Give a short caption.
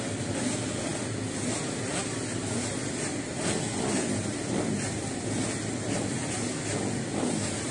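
Several road-racing motorcycles' engines running together on the starting grid: a loud, steady engine drone with many short rises.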